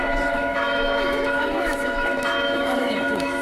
Church of Nativity, Bethlehem - Bells and talks
In this very special place, they say Jesus was born. While bells are running, people are chitchatting and birds are eating what tourists left behind. (Recorded with Zoom4HN)